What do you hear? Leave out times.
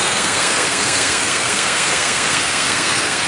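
Steady rain falling, an unbroken hiss throughout.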